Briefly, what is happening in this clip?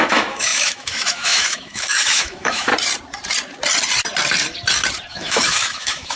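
Steel bricklaying trowel scraping wet mortar and tapping on clay bricks: irregular clinks and scrapes.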